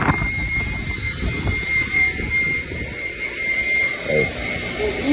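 A machine running steadily, a low drone under a constant high-pitched whine, with brief voices near the start and the end.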